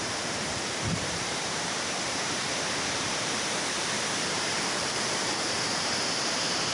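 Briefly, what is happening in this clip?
Waterfall pouring steadily into its pool: a loud, even rush of falling water.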